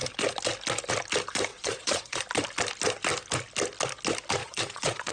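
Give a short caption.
Whisk beating raw eggs with salt in a bowl.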